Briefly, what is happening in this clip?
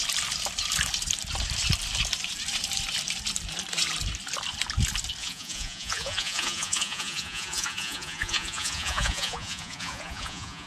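Shallow water trickling and splashing while a bamboo fish trap and a bowl of live small fish and crabs are handled. Many small ticks and splashes run through it.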